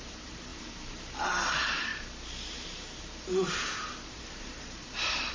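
A man's breathy groans and heavy exhalations, three of them a second or two apart, some with a short voiced moan, as he suffers stomach cramps.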